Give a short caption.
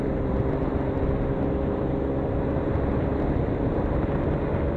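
Motor scooter's engine running hard at speed.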